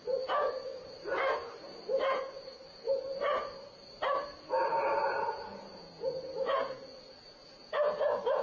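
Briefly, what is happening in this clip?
A dog barking over and over in runs of barks.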